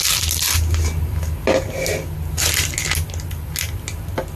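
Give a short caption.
Plastic piping bag crinkling and rustling as it is squeezed to pipe whipped cream, in short, irregular bursts.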